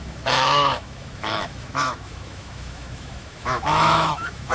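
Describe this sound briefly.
Domestic ducks quacking: about a dozen short, loud quacks in an irregular run, some in quick pairs.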